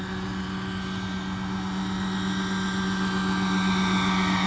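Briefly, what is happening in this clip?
Radio-controlled scale Bell 212 (Huey) model helicopter in flight, its rotor and motor giving a steady hum of constant pitch.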